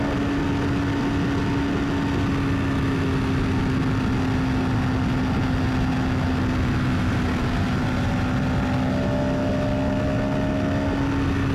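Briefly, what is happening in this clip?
Car engine and road noise while driving: a steady engine hum with an even background rush.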